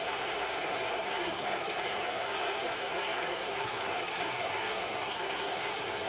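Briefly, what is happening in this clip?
Harrison M300 geared-head lathe running steadily with a gear whine, while a parting-off tool cuts through the spinning part, adding a higher cutting hiss that comes and goes.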